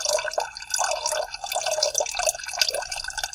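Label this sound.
urine stream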